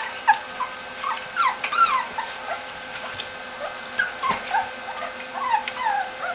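Five-week-old Italian Greyhound puppies yipping and whining as they play-fight, many short high-pitched cries that rise and fall in pitch.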